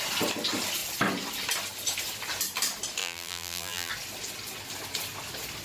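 Hot oil sizzling and crackling in a wok over a gas flame as snakehead fish deep-fries, a steady hiss broken by many small pops.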